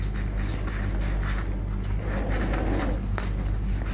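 Game cards being handled and slid against one another: soft, quick rustles and flicks, with a small sharp click about three and a half seconds in.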